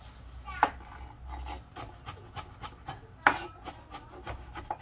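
Cleaver chopping spring onions and then garlic and shallots on a wooden cutting board: a run of irregular knife strikes on the wood, with a few louder chops.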